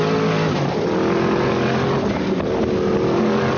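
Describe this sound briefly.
Twin-turbo sand car engine accelerating hard at full throttle through the gears. The pitch climbs, drops back at each gear change and climbs again several times, over rushing wind noise.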